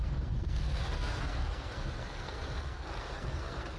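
Rain drumming on a car's roof and windshield, heard from inside the cabin over a low road and engine rumble; the rain hiss grows louder about a second in.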